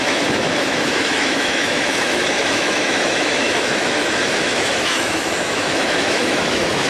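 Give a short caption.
Freight cars of a Canadian Pacific manifest train rolling past over a short trestle.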